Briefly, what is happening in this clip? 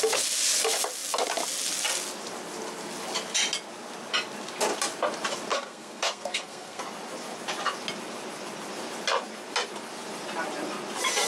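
Beef and butter sizzling in a frying pan while being stirred, the utensil clicking and scraping against the pan.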